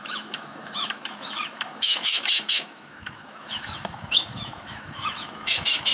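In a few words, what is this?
lorikeet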